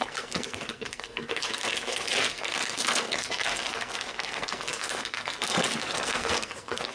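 Plastic packaging of ground lamb crinkling as the meat is squeezed out into a food processor bowl: a quiet, irregular run of small crackles.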